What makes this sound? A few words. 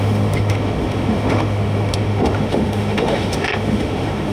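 water on hull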